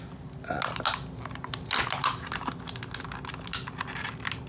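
Small hard-plastic doll accessories and a clear plastic packaging tray being handled: irregular sharp clicks and taps.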